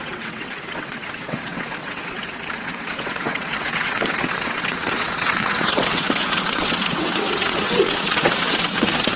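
Small electric motor and gearing of a Meccano model vehicle running as it rolls across a gritty concrete floor, with many small clicks; the noise grows steadily louder.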